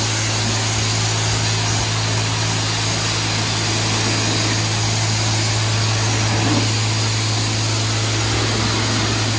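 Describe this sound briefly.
Pressure-washer wand spraying a high-pressure jet of water against a pickup truck's side: a steady hiss over a steady low hum that begins abruptly and does not let up.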